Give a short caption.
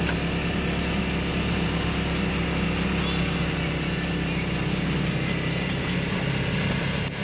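Side-by-side off-road vehicle's engine running steadily as it rolls slowly along.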